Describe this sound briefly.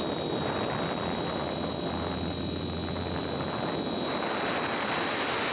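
E-flite Blade 400 electric RC helicopter in flight, heard from a camera on board: loud, steady rush of rotor wash with a thin high whine from the electric motor and gears that shifts slightly in pitch now and then.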